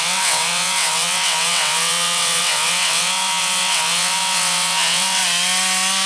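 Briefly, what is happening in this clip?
Stihl MS 382 two-stroke chainsaw running at full throttle, cutting the felling back cut through a durian trunk.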